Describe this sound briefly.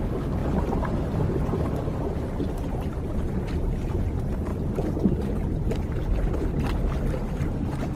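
Steady low rumbling underwater ambience with faint scattered ticks.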